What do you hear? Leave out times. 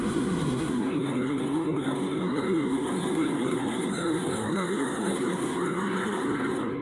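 Hot air balloon propane burner firing into the envelope during inflation.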